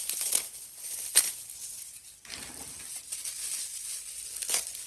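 Plastic zip-lock bag crinkling as it is handled and opened, with a few sharp clicks.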